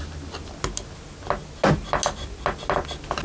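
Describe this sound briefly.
Thin metal blade clicking and knocking against a violin's fingerboard and neck as it is forced into the glue joint to pry the fingerboard off, the joint not giving.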